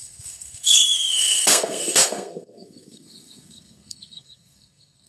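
A whistle bomb firecracker goes off: a shrill whistle, gliding slightly down in pitch, for just under a second, then a sharp bang. A second bang follows about half a second later, and a rumble fades away after it.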